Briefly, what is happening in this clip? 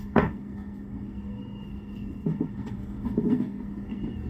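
Clicks and knocks of a small plastic switch housing being handled and taken apart with a screwdriver.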